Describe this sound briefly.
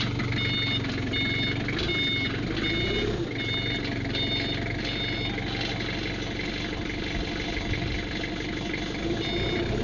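Forklift engine running and revving up and down as the machine moves about.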